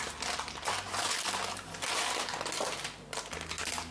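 Parchment paper crinkling and rustling as it is gripped and pulled up to lift a cake out of its baking pan, a run of irregular crackles.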